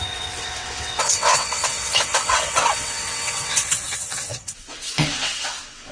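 Clicks, knocks and scrapes of cleaning at a bathroom sink: objects handled on the counter and a cloth wiping the basin. A steady low hum stops about a second in.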